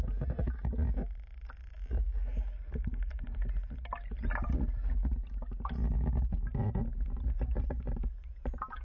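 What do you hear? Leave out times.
Pantropical spotted dolphins whistling and clicking underwater.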